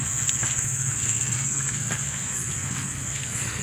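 Crickets chirring steadily in one high continuous tone, over a low steady hum.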